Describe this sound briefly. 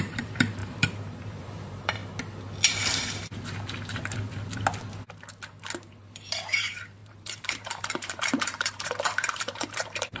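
Metal fork beating eggs in a bowl, clinking rapidly against the sides.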